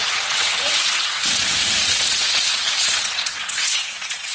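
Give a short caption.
Sliced potatoes and vegetables sizzling as they are stir-fried in a metal kadai, stirred with a metal spatula.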